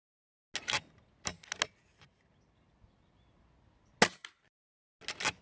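FX Crown PCP air rifle firing once, a sharp crack about three and a half seconds in. Around it are quick clusters of mechanical clicks from the side lever being worked to chamber the next pellet, one cluster about half a second in and one just after the shot.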